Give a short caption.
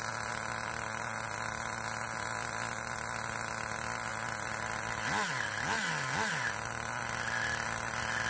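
Small two-stroke glow (nitro) engine of an RS4 RC car running at idle with the glow igniter still on the plug.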